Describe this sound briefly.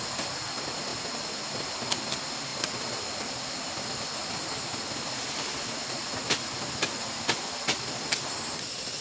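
Hoe blade striking into wet soil while a trench is dug.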